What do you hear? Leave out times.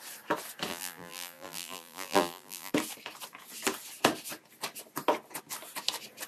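A hand mixing and kneading flour into wet baklava dough in a plastic bowl: irregular rustling and squishing with scattered soft taps. Loose, crumbly flour is being worked into a ball of dough.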